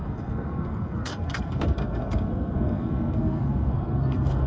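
Road traffic running by at the roadside, with a few sharp clicks around the middle. A steady low engine hum comes in about three and a half seconds in.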